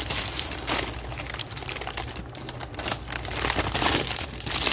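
Burger King Whopper paper wrapper crinkling and rustling as hands unfold it from the burger, in irregular bursts that are loudest about four seconds in.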